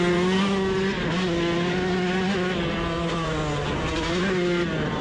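Yamaha dirt bike engine running at fairly steady revs under way, with a brief dip in pitch about four and a half seconds in.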